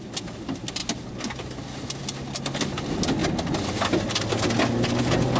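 Rain pelting the vehicle in many irregular sharp taps, over a steady low engine and road hum that sets in about half a second in and grows slightly louder toward the end.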